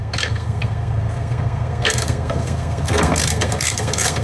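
Socket ratchet turning a spark plug out of a small lawn mower engine's cylinder head: irregular ratchet clicks and short metal scrapes, busier in the second half.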